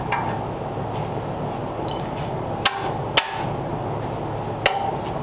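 Three sharp hammer blows on metal: two about half a second apart, then a third about a second and a half later that rings briefly. A steady hum runs underneath.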